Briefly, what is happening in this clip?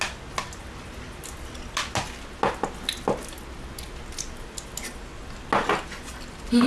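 A metal spoon clinking and scraping against a plastic food container with scattered sharp clicks, amid eating and chewing.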